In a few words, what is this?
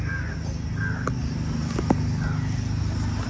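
crow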